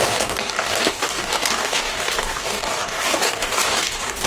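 Brown paper bags crinkling and rustling as they are handled and torn open, a steady run of small crackles.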